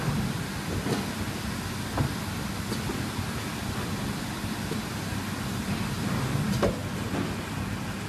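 Steady low machinery hum with a few faint knocks about a half, one and a half, two and a half and six and a half seconds in.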